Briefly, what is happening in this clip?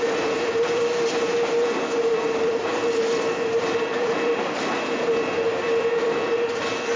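Tokyu 5050-series electric train rolling slowly through a level crossing, its wheels clicking and clacking over the rails. A steady high tone runs under the rumble without a break.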